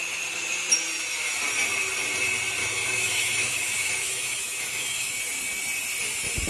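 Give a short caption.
Angle grinder with an abrasive cut-off disc, mounted on a homemade sliding cut-off arm, running at full speed and cutting through metal bar with a steady high whine and grinding.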